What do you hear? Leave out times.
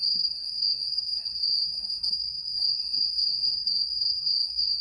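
Crickets chirping.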